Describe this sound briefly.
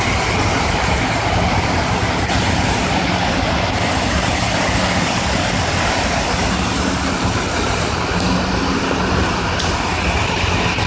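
Muddy floodwater pouring out of a dam's open spillway gates after the reservoir level rose: a loud, steady rush of water.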